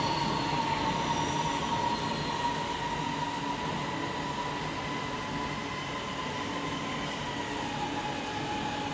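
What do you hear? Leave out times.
CRRC SFM93 metro train slowing to a stop alongside the platform.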